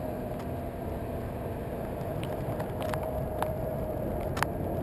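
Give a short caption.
Solowheel self-balancing electric unicycle riding along wet asphalt: its hub motor gives a steady whine that wavers slightly in pitch over a constant low tyre and road rumble.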